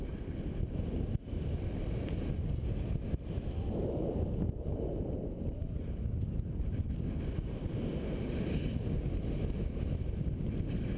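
Airflow of paraglider flight buffeting the camera's microphone: a steady, low rush of wind noise, with a brief dip a little under one and a half seconds in.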